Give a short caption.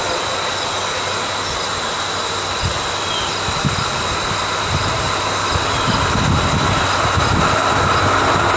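Distant VIA Rail F40PH-2 diesel locomotive (EMD 16-cylinder two-stroke engine) approaching with its train.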